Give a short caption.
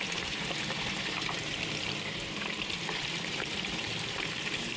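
Floured striped bass pieces deep-frying in hot oil in a skillet: a steady sizzle with frequent small crackling pops.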